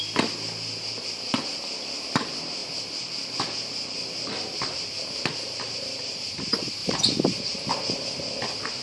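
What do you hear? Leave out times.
A steady high insect drone runs throughout, with the irregular thumps of a basketball bouncing on an outdoor court.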